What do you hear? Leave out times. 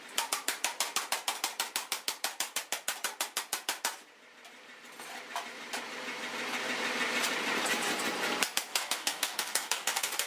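A 15 kg power hammer pounding a steel hoe blade held in tongs, shaping its curve.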